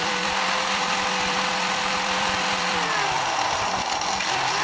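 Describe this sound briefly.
Angle grinder running with an abrasive disc as a small steel block is ground against it, throwing sparks.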